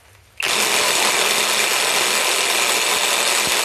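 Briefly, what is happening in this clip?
Hercules HCB84B2 half-inch compact cordless impact wrench, on high speed, hammering steadily on a large 1-1/2 inch nut that it fails to break loose.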